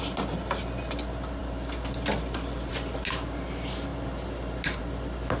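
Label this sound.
spatula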